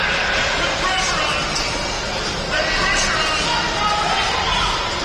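Indistinct chatter of many voices in a large sports hall, with a few brief light thumps.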